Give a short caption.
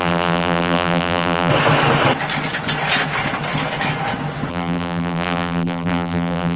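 Narrow-gauge railway locomotive's engine running, a steady low hum under a broad even noise.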